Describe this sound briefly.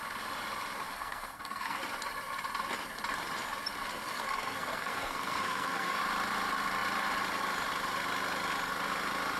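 Fox go-kart's small engine running steadily under the driver as the kart is driven along a rough dirt trail, with the metal frame rattling over the bumps.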